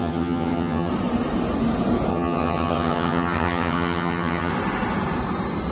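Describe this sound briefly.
PE corrugated pipe extrusion line running under test: steady machine noise with a constant high whine.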